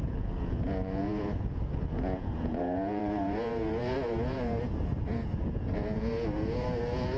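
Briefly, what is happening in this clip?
A 2008 KTM 300 XC-W's two-stroke single-cylinder engine being ridden hard, its revs rising and falling again and again with the throttle.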